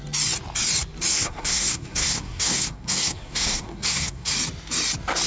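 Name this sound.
spray can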